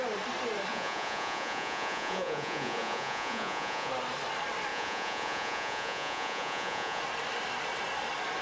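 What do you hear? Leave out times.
Hand-held hair dryer blowing steadily while hair is blow-dried and styled.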